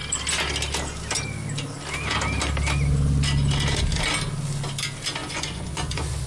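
Chain walkers on a fence stretcher bar clicking and clinking along their chains as a fixed knot wire fence is pulled tight: irregular sharp metal clicks. A low rumble swells and fades in the middle.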